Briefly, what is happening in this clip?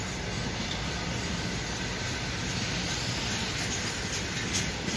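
A freight train of covered wagons rolling past with a steady rumble and rhythmic wheel clatter over rail joints.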